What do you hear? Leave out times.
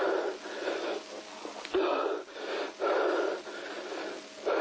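A person breathing hard in loud, rasping, wheezing gasps.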